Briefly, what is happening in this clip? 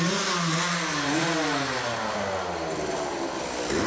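An engine running and being revved up and down, its pitch rising and falling in slow waves.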